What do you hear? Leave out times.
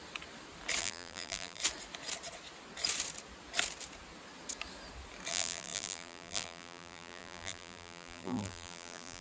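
Ferrocerium rod struck repeatedly against the spine of an ESEE CR 2.5 knife.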